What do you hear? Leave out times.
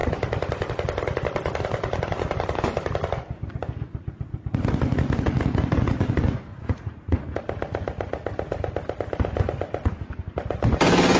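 Automatic gunfire in several long bursts of rapid shots with short gaps between them.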